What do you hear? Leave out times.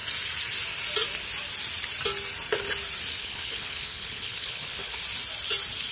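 Whole fish frying in oil in a stainless steel pot, with a steady sizzle. A metal ladle and spatula scrape and clink against the pot as the fish are turned.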